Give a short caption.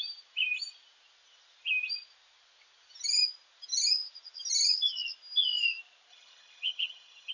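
Small birds calling in the trees.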